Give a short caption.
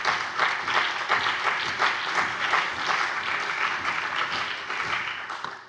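Applause in a parliament chamber.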